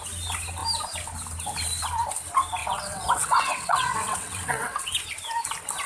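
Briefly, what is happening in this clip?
A feeding flock of chickens clucking, with many short, high, falling peeps and scattered pecking clicks of beaks at the feed.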